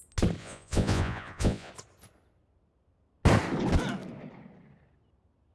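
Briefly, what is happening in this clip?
Pistol gunfire: a rapid run of a dozen or so shots.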